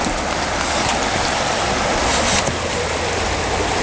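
River water rushing steadily past the bank: a loud, even noise.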